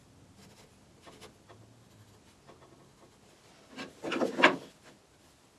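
Pencil drawing on an MDF blank: faint light scratches, then a louder run of short scratchy strokes about four seconds in, as the notch outline is traced.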